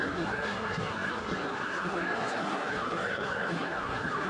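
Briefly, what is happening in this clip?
Emergency vehicle siren.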